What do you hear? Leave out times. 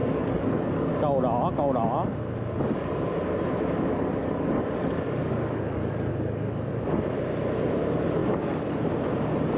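Busy city street traffic heard from a moving motorbike: a steady mix of motorbike engines and road noise, with occasional horn toots.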